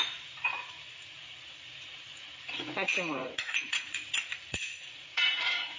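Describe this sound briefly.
Small onions (shallots) frying in coconut oil in a pan, with a steady sizzle.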